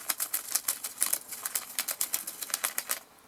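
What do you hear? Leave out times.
A gerbil gnawing lined notebook paper with its front teeth: fast, crisp crunchy clicks of paper being bitten and torn, broken by a few brief pauses.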